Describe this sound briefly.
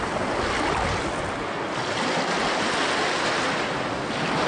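Ocean waves breaking and washing in.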